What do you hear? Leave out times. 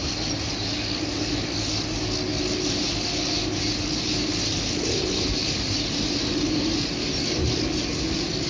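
Dense, continuous high-pitched twittering from a large nesting colony of streak-throated swallows, over a low steady hum.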